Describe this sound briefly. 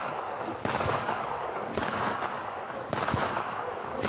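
Loud, dense crackling and popping.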